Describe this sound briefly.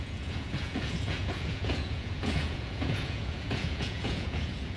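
Freight train of covered hopper wagons rolling past, with a steady rumble and a constant clickety-clack of wheels clattering over the track.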